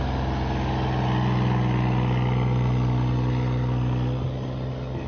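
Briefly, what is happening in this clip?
Toyota 5SDK5 skid steer loader's engine running steadily under load.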